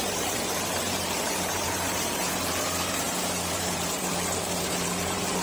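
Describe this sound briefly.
Kubota DC-70 tracked rice combine harvester's diesel engine running steadily under load, with the threshing machinery going, as it cuts lodged rice in soft, sinking mud.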